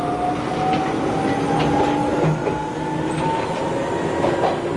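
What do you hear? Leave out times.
In-car running sound of a Jōmō Electric Railway train, an ex-Keio Inokashira Line electric car.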